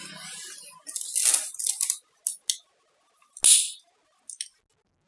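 A rotary hammer's chuck and its hard plastic case being handled, not running: scraping and rustling with a few light clicks, then one sharp snap about three and a half seconds in.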